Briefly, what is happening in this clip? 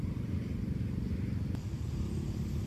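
Road traffic idling at a level crossing.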